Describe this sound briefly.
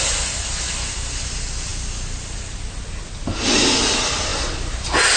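A woman breathing deeply and audibly, paced to a slow crunch exercise.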